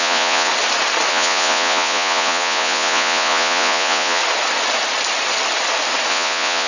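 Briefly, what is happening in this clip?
Heavy rain falling steadily: an even, unbroken hiss, with no thunder.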